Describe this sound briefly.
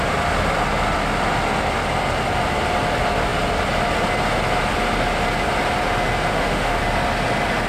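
Case IH 8250 Axial-Flow combine harvester running steadily under load while threshing wheat: a continuous mechanical rumble with a steady high whine on top.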